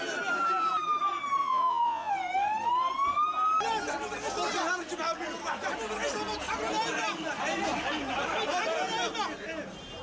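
An emergency-vehicle siren wailing, its pitch falling slowly and then rising again before it stops abruptly about three and a half seconds in. A crowd of voices talks over it and carries on after it stops.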